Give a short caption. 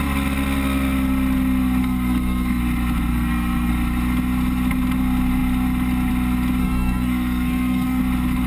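DLE 30 single-cylinder two-stroke gas engine and propeller of an RC DHC-2 Beaver floatplane in flight, heard from a camera mounted on the plane.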